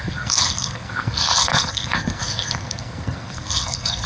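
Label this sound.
footsteps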